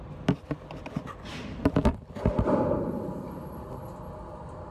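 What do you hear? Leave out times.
Camera phone being handled and set down: a run of knocks and clatters.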